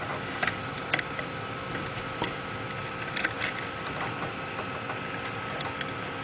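Scattered small plastic clicks and handling noise as female jumper-wire connectors for a stepper motor are pushed onto the header pins of a RAMPS board, over a steady faint hum.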